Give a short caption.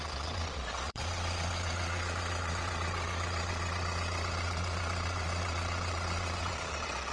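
Tractor diesel engine running steadily.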